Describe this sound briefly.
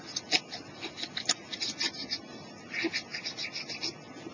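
Cotton swab scrubbing the circuit board of a portable cassette player to rub off blue-green corrosion: a series of short, dry scratching strokes, some single and some in quick runs.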